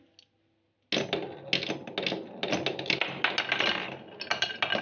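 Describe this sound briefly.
Glass marbles rolling along wooden marble-run tracks and clacking against one another and the wooden blocks, a busy stream of rattles and clicks.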